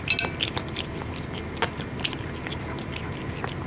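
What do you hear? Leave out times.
A cat eating pieces of raw salmon off a ceramic plate.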